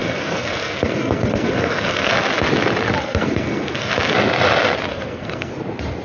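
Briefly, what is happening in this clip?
Fireworks display.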